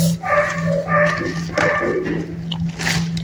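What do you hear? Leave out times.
Dogs whining and barking in shelter kennels in a series of short pitched calls, over a steady low hum.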